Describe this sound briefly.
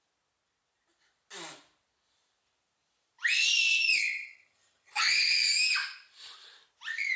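Young children shrieking and squealing in play.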